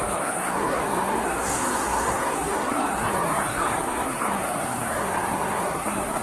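Steady outdoor background noise: an even hiss with a faint, constant high-pitched band above it.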